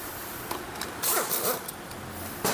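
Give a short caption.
Hand tools working on a motorcycle engine's gearshift parts: light metallic clicks and clinks.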